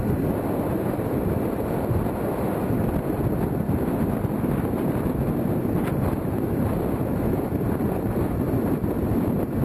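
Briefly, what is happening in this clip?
Kawasaki ZX-6R sport bike riding at speed, its inline-four engine running under a steady rush of wind on the mirror-mounted camera's microphone.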